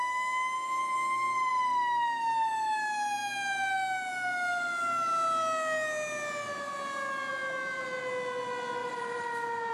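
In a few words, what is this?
siren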